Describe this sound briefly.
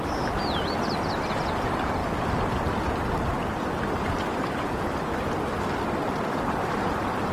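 Steady rush of running stream water.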